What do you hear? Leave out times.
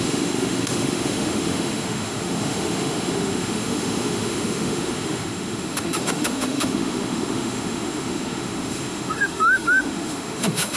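Steady low rumble, like a running engine, with a faint high steady whine above it. A single sharp click comes early.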